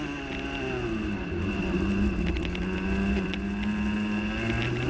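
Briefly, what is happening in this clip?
Rotax Max 125 cc two-stroke kart engine, heard onboard at racing speed. Its pitch climbs steadily and drops sharply several times as it slows for corners, with a steady high whine above it.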